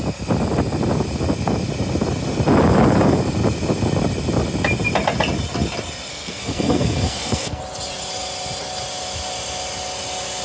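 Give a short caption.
Truck-mounted HIAB crane's hydraulics running while the rear stabiliser leg is worked.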